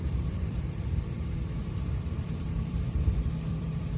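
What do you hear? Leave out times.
Bus engine running and road rumble heard from inside the moving bus, the engine note shifting as it changes speed.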